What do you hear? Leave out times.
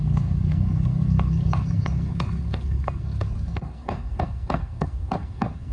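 Cleaver chopping pork on a wooden chopping board. Scattered knocks come first.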